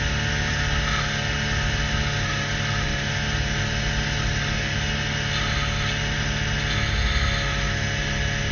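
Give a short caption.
Snowmobile engine running at a steady trail-riding speed, a steady drone whose pitch drifts slightly up and down.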